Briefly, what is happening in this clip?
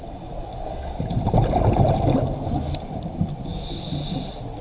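Scuba regulator breathing underwater.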